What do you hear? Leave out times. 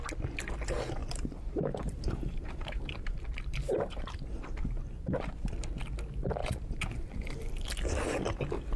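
Close-miked eating sounds: biting, wet chewing and smacking on soft, sauce-coated braised pig trotter and offal, with many short sharp crunching and clicking bites.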